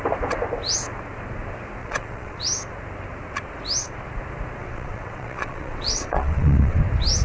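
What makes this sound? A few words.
bird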